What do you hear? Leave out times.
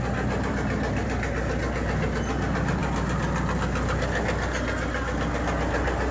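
A bumboat's diesel engine running steadily: a loud, even, low hum with no change in pitch.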